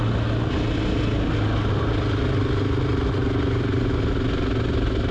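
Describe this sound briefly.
KTM 450 EXC's single-cylinder four-stroke engine running steadily under way.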